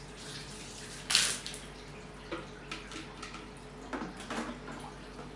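Water from a plastic bucket poured onto the metal top of an enclosed server rack cabinet: one loud splash about a second in, then smaller scattered splashes and drips.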